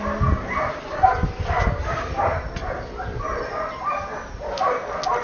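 A dog whining and yipping in a quick run of short, high calls, with a low rumble of handling noise on the microphone from about half a second to two seconds in.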